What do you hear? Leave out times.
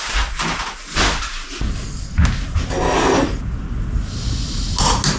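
Knocks and thuds of gear being handled and set down on wooden surfaces in a small wooden room, with stretches of rustling or hissing in between.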